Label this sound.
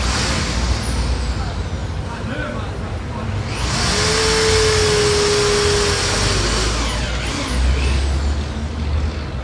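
motor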